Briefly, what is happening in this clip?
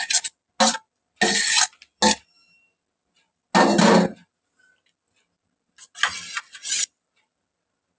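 Stainless steel plate and spoon clinking and scraping against a steel bowl in short, separate bursts.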